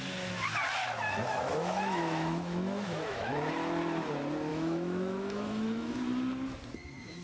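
Ford Escort Mk2 rally car at full effort on a stage: the tyres squeal as it slides through a corner with the engine note dipping and wavering, then it accelerates hard with a long rising engine pitch. Near the end the sound drops away.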